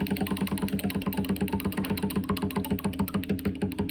Sound effects > Other mechanisms, engines, machines
Wheel of fortune HZA
Actual wheel of fortune spinning and slowing down. Stereo recording using iPhone 16.
spinning, rattle, wheel-of-fortune